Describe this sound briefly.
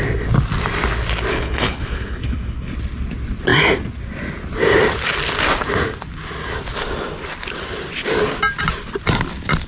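A thin blue digging bar scraping and knocking against rock and stony soil as it is prodded into a crevice.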